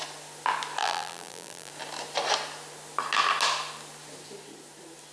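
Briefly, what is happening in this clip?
Plastic slide plates of a Trixie Gambling Tower dog puzzle clacking and scraping against its clear plastic tube and wooden base as it is put together by hand.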